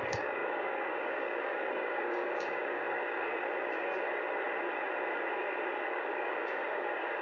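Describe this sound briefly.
Uniden Bearcat 980 CB radio tuned to 27.285 MHz AM, putting out a steady hiss of open-band static through its speaker with no station coming through.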